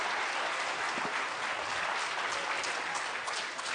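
Audience applauding, a dense crackle of many hands clapping that eases off near the end.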